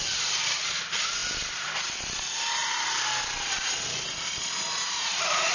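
Small corded electric drill running under load with a hole saw cutting a circle through MDF board: a steady motor whine over the rasp of the saw teeth in the board, the pitch sagging slightly partway through.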